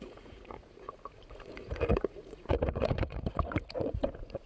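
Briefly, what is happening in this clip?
Lake water sloshing and splashing around an action camera being dipped under the surface, in irregular bursts.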